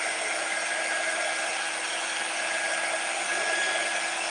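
Small handheld craft dryer blowing steadily with a faint constant hum, drying freshly applied chalk paste on a wooden board.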